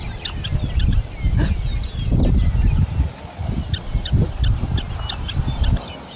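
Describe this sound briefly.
Black-tailed prairie dogs giving alarm barks: many short, high chirps in quick succession, over a rumble of wind on the microphone.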